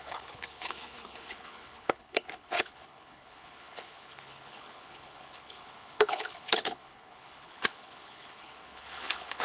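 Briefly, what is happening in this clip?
Sharp clicks and knocks of the Tre Spade TC-12 mincer's metal grinding head and red plastic feed tray being fitted into place by hand, a few at a time with pauses between. Insects buzzing in the background.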